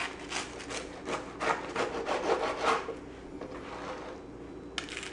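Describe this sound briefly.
A long kitchen knife sawing through the toasted bread of a stacked club sandwich, in several spells of quick, scratchy back-and-forth strokes.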